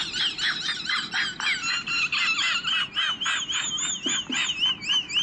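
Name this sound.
dog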